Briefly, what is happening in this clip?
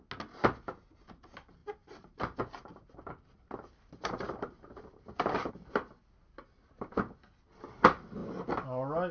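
Quarter-inch laser-cut wooden shelf panels being slid together by their slots and pressed into place: bursts of wooden clicks, taps and scraping, with quiet pauses between.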